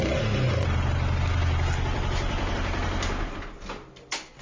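Yamaha R15M's single-cylinder engine running steadily with a cut-open drink can held over the exhaust tip. About three and a half seconds in, the engine dies away as it is switched off, and a sharp click follows.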